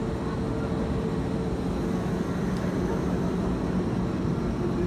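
Kintetsu electric train pulling slowly into the platform and braking to a stop, with the steady noise of its running and a faint hum that sits lower in pitch as it slows. Low chatter from people on the platform.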